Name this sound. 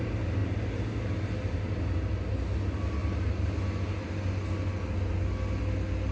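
dump truck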